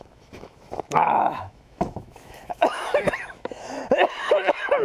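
Several short whining calls that bend up and down in pitch, in two clusters in the second half, with a brief crinkle of a plastic bag about a second in.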